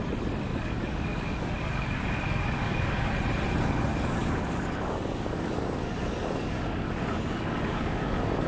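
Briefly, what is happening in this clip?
Steady road and traffic noise from a vehicle driving through city streets.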